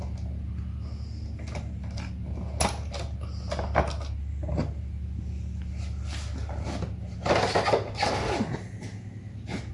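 Scattered light metallic clicks and knocks as a hand works the chain and clutch sprocket of a Stihl MS660 chainsaw, over a steady low hum. A louder scuffling handling noise comes near the end.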